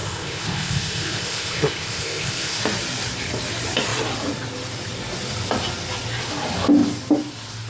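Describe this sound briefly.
Wooden spoon stirring and scraping grated carrot halwa as it fries in ghee in a pot, a steady sizzle under frequent short knocks of the spoon against the pot.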